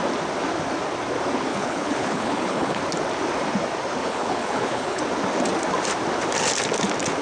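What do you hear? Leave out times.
Steady rush of flowing river water.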